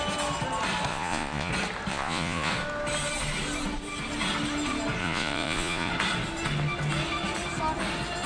Londres, Royaume-Uni - HipHop
A hip hop dancer in front of National Gallery, London, Zoom H6
UK